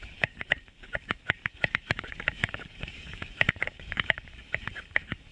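Dog sled clattering as the huskies pull it over the snowy trail: a quick, irregular run of sharp clicks and knocks, several a second, some with a short metallic ring.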